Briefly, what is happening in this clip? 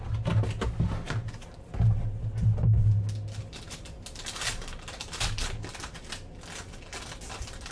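A cardboard trading-card box being handled, with a few knocks and thumps.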